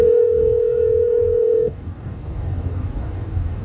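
Telephone ringback tone of an outgoing call: a steady tone that stops abruptly after about two seconds, over the low rumble of the car driving.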